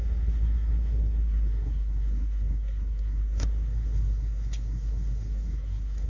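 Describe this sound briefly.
Car engine idling, a steady low rumble heard from inside the cabin, with a few sharp clicks.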